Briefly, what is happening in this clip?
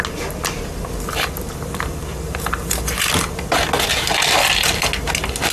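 Plastic seasoning sachets and the foil lid of an instant cup noodle being handled and crinkled in short, scattered bursts.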